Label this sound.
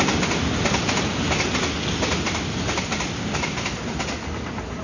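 train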